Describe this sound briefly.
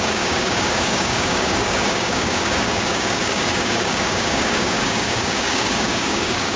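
La Fortuna Waterfall's water plunging into its pool, a loud steady rush.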